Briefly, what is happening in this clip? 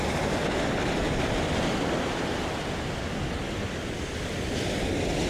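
Ocean surf breaking on a beach.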